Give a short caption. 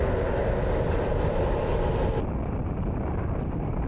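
Mi-8-type military helicopter in low flight.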